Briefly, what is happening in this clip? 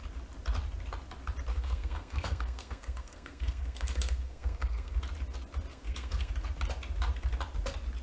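Typing on a computer keyboard: irregular runs of quick key clicks, with short pauses between bursts.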